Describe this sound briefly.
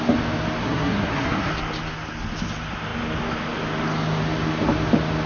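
A steady low machine hum with a light hiss.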